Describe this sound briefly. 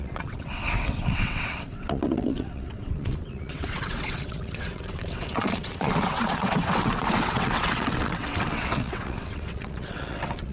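Crabbing from a small aluminum boat on a trotline: a steady low rumble runs under scattered knocks and clatter as crabs are scooped with a dip net and dropped into a plastic tub.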